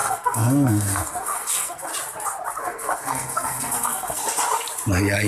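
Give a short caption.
A caged flock of young white laying hens (ready-to-lay pullets) clucking and chattering, with many short scattered clicks and chirps.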